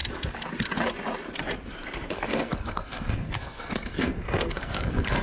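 Mountain bike rolling down a rocky downhill trail: tyres crunching over rock and loose stones, and the bike rattling and knocking irregularly as it hits the rocks, with a sharp knock right at the start.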